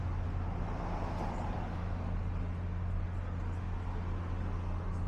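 Street traffic: a car driving along the street over a steady low hum.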